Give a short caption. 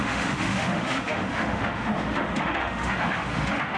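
Excavator diesel engine running while the bucket presses down on and scrapes through demolition debris, with wooden panels and sheet metal repeatedly cracking, splintering and clattering.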